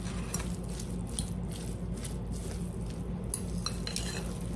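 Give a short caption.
Metal fork stirring chopped corn and cilantro in a glass bowl, with irregular light scraping and clinks against the glass, over a steady low hum.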